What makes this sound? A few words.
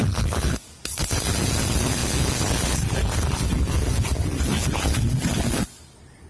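MIG welder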